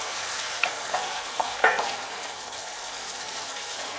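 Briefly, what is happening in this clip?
Spice paste frying in mustard oil in a stainless steel pan, with a steady sizzle.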